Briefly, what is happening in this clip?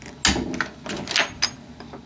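Irregular knocks, clicks and rustles, as from handling a camera.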